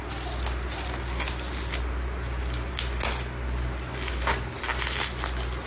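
Packaging wrapping crinkling and tearing as a parcel is unwrapped by hand, with scattered sharp clicks, two louder ones about three seconds in, over a low steady hum.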